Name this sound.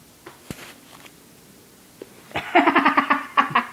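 laughter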